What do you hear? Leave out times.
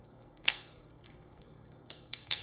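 Boiled crawfish shells cracking and snapping as they are peeled by hand: a few faint clicks.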